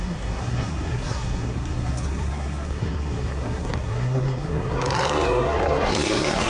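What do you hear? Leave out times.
Ford Mustang engines running with a steady low rumble.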